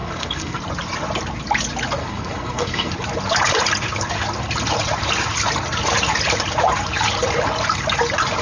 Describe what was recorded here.
I placed mics under the bridge to avoid s strong wind